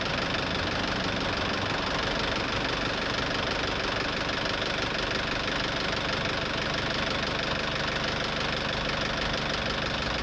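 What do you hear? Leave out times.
Mitsubishi J53's 4DR6 direct-injected turbo diesel idling steadily.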